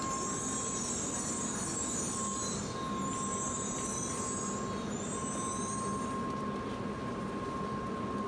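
Shinkansen train pulling slowly out of the station past the platform: a steady rumble from the moving cars, a high hiss that swells and fades several times, and a steady high tone throughout.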